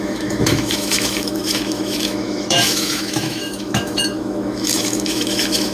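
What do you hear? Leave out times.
Wooden spoon scooping crumbled butter brickle (baked oat, brown sugar and pecan crumble) from a glass bowl, scraping and now and then knocking against the glass, with crumbs sprinkled over a soft topping.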